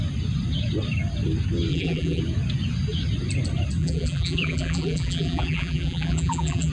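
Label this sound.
birds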